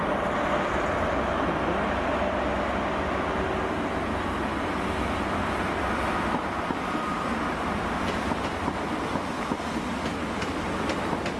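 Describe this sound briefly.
High Speed Train with Class 43 diesel power cars moving out of the station: steady diesel engine running, with wheels clicking over the rail joints and points. The sound fades slowly as the train draws away.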